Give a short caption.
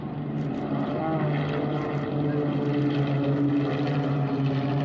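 Propeller aerobatic planes flying in a four-ship formation overhead, their piston engines droning steadily.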